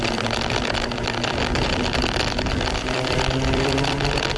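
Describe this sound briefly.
Racing kart engine heard from onboard.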